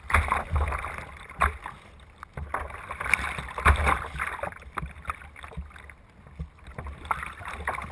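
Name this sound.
water splashing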